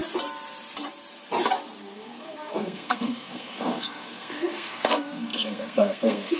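Metal spatula stirring and scraping chicken pieces around a metal wok, with strokes against the pan every second or so over a steady sizzle of the meat starting to fry.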